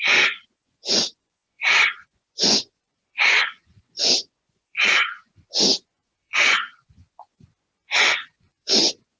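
A woman's forceful, audible breaths through the nose, short sharp inhales and exhales in a steady rhythm a little faster than one a second, paced by side-to-side seated spinal twists.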